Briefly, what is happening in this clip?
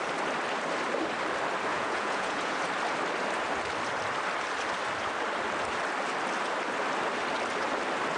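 Steady rushing of water tumbling over rocks in a rapid.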